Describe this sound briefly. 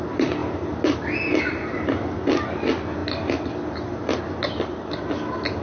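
Crisp, irregular crunches and chewing close to the microphone as pieces of Severski edible chalk dipped in yogurt are bitten and chewed.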